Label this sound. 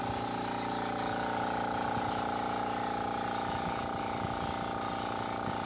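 spray gun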